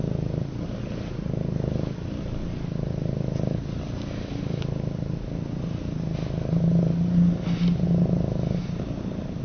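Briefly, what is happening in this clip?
An eight-month-old Siberian cat (Neva Masquerade) purring loudly while having its head stroked.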